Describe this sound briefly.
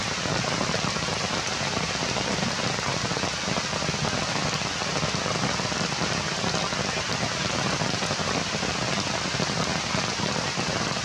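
Steady rain falling on forest foliage, an even, unbroken hiss.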